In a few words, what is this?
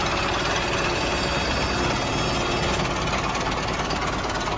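tractor engine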